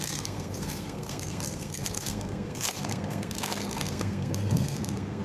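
Foil wrapper of a Magic: The Gathering Iconic Masters booster pack crinkling as it is torn open and pulled apart by hand. The rustling is irregular, with a sharper crackle just before three seconds in.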